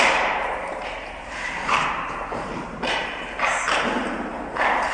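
Hockey sticks striking pucks on the ice: about five sharp knocks a second or so apart, each ringing on in the empty rink.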